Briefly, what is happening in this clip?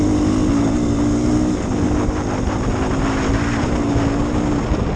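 Off-road rally motorcycle engine running hard on the move, its note holding steady for stretches and wavering as the throttle and gears change. Dense rumble from the tyres on a loose, stony track runs under it.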